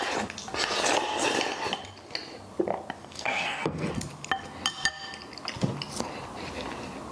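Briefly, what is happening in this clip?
Close-up eating sounds: wooden chopsticks clicking and scraping against a ceramic bowl.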